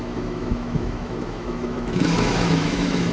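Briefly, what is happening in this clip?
Juki industrial sewing machine running with a steady motor hum.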